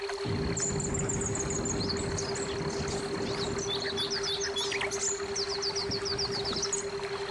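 Orange-headed thrush singing: quick high chirps and trills, with a run of about eight rapid falling notes near the middle. Underneath runs a steady low hum and a low rumble.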